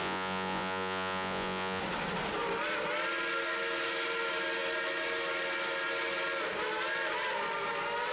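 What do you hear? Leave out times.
Shay geared steam locomotive blowing its chime whistle in long blasts, a chord of several notes.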